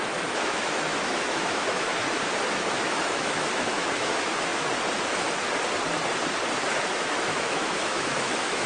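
A steady, even rushing noise, like running water, that cuts off suddenly near the end.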